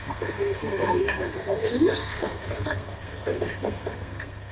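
Chopped onions frying in hot oil in a steel pot, sizzling as they turn golden, while a metal spoon stirs and scrapes against the pot.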